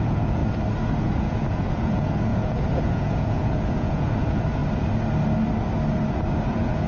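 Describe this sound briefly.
Five Suzuki 250 hp V6 four-stroke outboard motors running together at high speed, a steady deep drone mixed with wind and rushing water from the wake.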